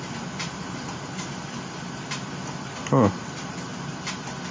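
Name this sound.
mouse click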